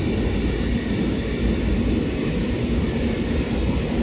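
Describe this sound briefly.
A train of wagons loaded with long steel rails rolling past at close range: a continuous rumble and clatter of wheels on the track.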